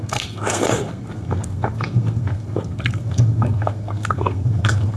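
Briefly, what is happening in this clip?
A person chewing and biting food close to the microphone, with many sharp wet mouth clicks and smacks.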